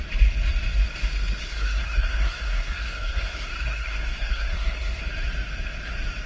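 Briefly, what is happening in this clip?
Dogsled running behind a six-dog team on a snow trail: steady hiss of the sled gliding over the snow.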